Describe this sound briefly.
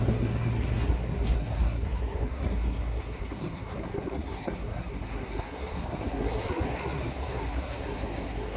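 Scania OmniCity single-deck bus heard from inside the passenger saloon while it drives: a steady low diesel rumble with the whine of its ZF automatic gearbox.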